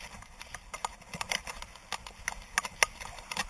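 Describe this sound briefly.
Dry tall grass rustling and scraping against a camera mounted on a running bird dog's back, with the dog's footfalls. Irregular clicks and knocks come through, with a low rumble underneath.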